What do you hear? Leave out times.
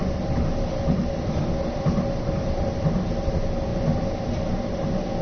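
Edinburgh tram, a CAF Urbos 3, heard from inside the passenger saloon while running along the track: a continuous low rumble of the wheels on the rail with a steady whine over it.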